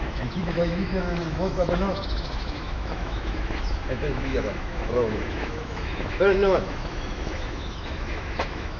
Ascolto il tuo cuore, città. I listen to your heart, city. Chapter IX - Round Noon bells and Valentino Park in the time of COVID1 Soundwalk
Sunday March 14th 2020. San Salvario district Turin, to Valentino park and back, five days after emergency disposition due to the epidemic of COVID19.
Start at 11:49 p.m. end at 12:49 p.m. duration of recording 59'30''
The entire path is associated with a synchronized GPS track recorded in the (kmz, kml, gpx) files downloadable here:
Piemonte, Italia, 15 March 2020, 11:49